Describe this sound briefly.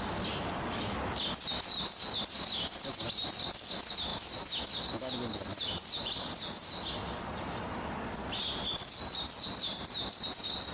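Birds chirping and twittering in long dense stretches with short breaks between them, over a steady low background noise.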